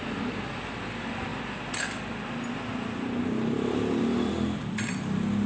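Metal clutch plates from a motorcycle clutch pack clinking together as they are handled, four short clinks, over the drone of a vehicle engine running in the background that grows louder about three and a half seconds in.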